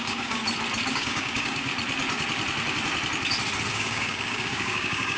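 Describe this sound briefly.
Honda 8 HP single-cylinder gasoline engine running steadily just after being started, with its fuel line shut off so that it is running on the gasoline left in the float bowl.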